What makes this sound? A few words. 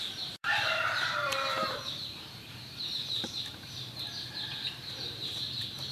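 rooster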